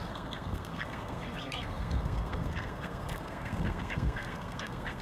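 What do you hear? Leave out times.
Mallard ducks quacking repeatedly over a low rumble.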